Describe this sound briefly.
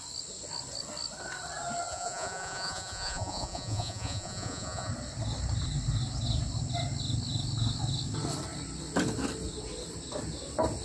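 A steady, high-pitched insect chorus.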